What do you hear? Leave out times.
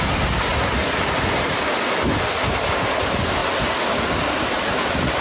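Waterfall cascading and splashing down stepped rock ledges, a steady rush of falling water.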